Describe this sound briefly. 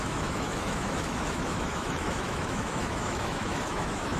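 Yamaha MT-15's single-cylinder engine pulling hard from a standing start.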